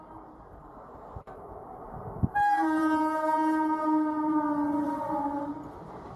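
A WAP-4 electric locomotive sounding its horn as it passes: one long blast of about three seconds that slides up at the start and sags slightly in pitch, then a second blast beginning near the end. Before the horn there is a quieter rumble of the approaching train.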